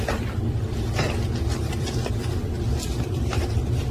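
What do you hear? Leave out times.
Puppy playing with a plush duck toy on a hard floor.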